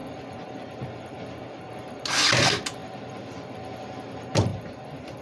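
Ryobi cordless brad nailer firing a brad into the wood: one loud burst about two and a half seconds in, lasting about half a second. About two seconds later there is a single short, sharp knock.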